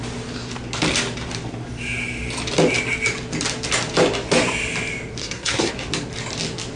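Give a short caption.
Sharp knocks and clacks, about six of them, from gloved hands combing and holding a struggling toy poodle on a grooming table.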